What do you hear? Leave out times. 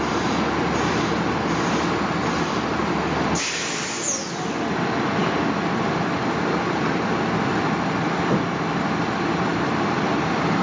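Front-loader garbage truck's diesel engine running steadily.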